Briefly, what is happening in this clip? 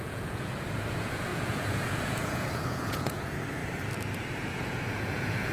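Chevrolet Cruze accelerating on the rollers of a dynamic vehicle test booth, a whine rising steadily in pitch over a low rumble as the road speed climbs past 60 mph.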